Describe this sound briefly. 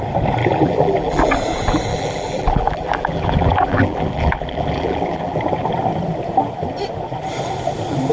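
Underwater sound through a GoPro's waterproof housing: a steady, muffled water rumble.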